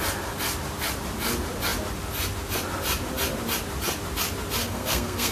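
Ordinary household scissors snipping through a thick ponytail of hair: a faint, even run of short cuts, about three a second.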